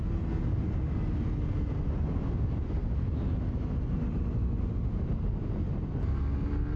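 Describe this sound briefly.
Suzuki GSX-R150's single-cylinder engine running at road speed under a heavy wind rumble.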